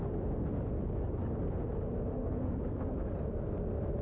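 Yamaha FZ-09 three-cylinder motorcycle cruising with the engine running steadily, heard from on board the bike over a dense rumble of wind and road noise.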